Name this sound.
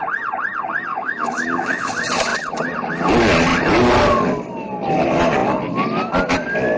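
siren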